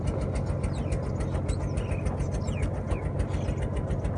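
An engine running steadily at idle with a fast, even beat. A few faint bird chirps are heard high above it.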